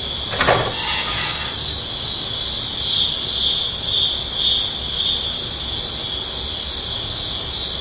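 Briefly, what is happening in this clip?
Night chorus of crickets chirping steadily in a pulsing rhythm.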